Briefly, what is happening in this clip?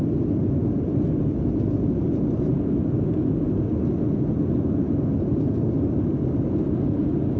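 Cabin noise inside a Boeing 737-300 climbing after takeoff: the steady low roar of its CFM56-3 turbofan engines and the airflow past the fuselage, unchanging throughout.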